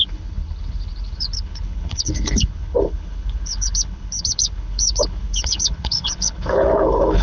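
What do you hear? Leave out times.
Six-day-old chicks peeping in runs of quick, high, falling chirps, with a black bantam hen giving a few low clucks.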